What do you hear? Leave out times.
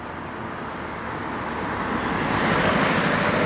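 A car drives past.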